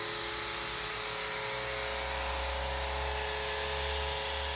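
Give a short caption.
A small Wap Ágil electric pressure washer runs steadily with a constant whining hum, while its snow foam lance, set to plain water for rinsing, sprays a hissing jet onto the car.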